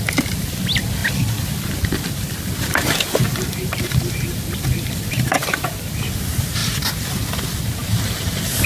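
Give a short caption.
Quail calling.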